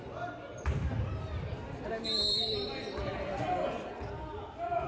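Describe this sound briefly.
Sounds of a basketball game on a hardwood gym floor.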